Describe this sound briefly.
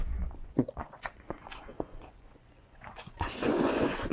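Close-miked eating of spicy instant noodles: wet chewing and mouth clicks throughout.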